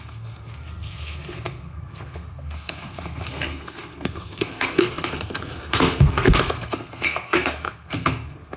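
Close-up handling noise of objects being unpacked: soft rustling, then an irregular run of sharp clicks and taps. The loudest is a pair of knocks a little after the middle.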